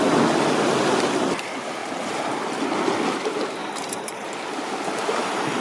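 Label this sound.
ocean waves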